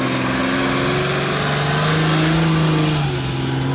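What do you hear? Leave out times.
Toyota LandCruiser HZJ75's 4.2-litre diesel straight-six working under load, towing a trailer up a soft sand hill.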